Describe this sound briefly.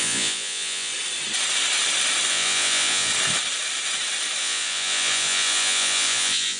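Steady high hiss of air escaping at an F-35 main-wheel tire valve as the tire is let down. The level steps up and down a few times.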